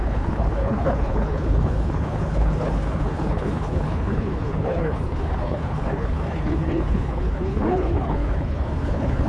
Berlin: Vermessungspunkt Maybachufer / Bürknerstraße - Klangvermessung Kreuzkölln ::: 27.11.2013 ::: 13:33